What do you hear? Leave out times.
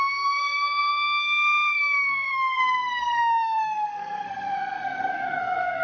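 Fire engine sirens and air horns: a siren winds up to a high howl and slowly falls away.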